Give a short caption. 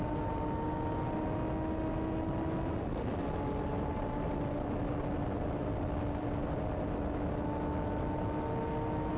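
Sport motorcycle engine running steadily at highway cruising speed, heard from the rider's seat over a bed of wind and road noise.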